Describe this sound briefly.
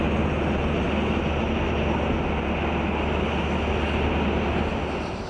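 A train running along the track, a steady rumble with a low engine drone.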